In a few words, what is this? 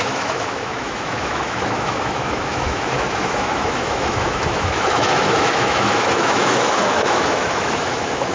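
ocean waves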